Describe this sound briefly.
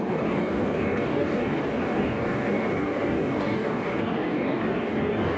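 Loud, steady machinery noise of a steel foundry's casting line while molten steel is poured from a ladle into moulds, with a faint steady high whine over it.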